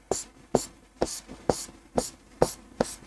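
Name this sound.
marker pen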